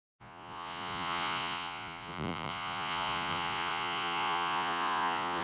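2023 Ford Maverick Tremor's 2.0-litre turbocharged four-cylinder engine pulling the pickup through loose sand, its tyres throwing up sand. The sound starts abruptly about half a second in and then runs steadily.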